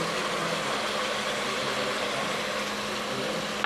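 Browned beef ribs with garlic and tomato frying in a pressure cooker pot: a faint, even sizzle.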